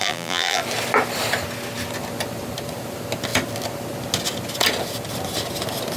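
Mostly near silence, with faint rubbing and a handful of small clicks as fingers press and smooth duct tape onto a 3D-printed plastic tail surface.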